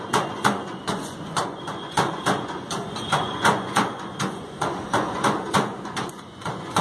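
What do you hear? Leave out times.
Metal spatulas chopping and tossing shaved shawarma chicken on a stainless-steel tray.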